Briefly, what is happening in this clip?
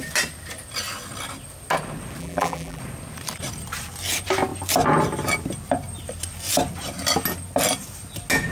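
Steel cleavers chopping on thick wooden chopping blocks cut from tree trunks, slicing a yellow root.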